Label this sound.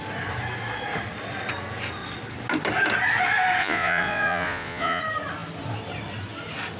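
wrench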